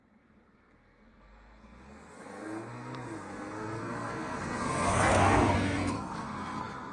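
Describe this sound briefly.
BMW 330e plug-in hybrid on its stock exhaust accelerating past, its turbocharged four-cylinder petrol engine rising in pitch.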